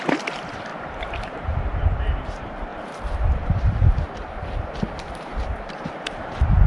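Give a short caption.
A hooked sucker splashing and thrashing at the surface as it is reeled in to the riverbank, heard as scattered sharp splashes over a steady background hiss.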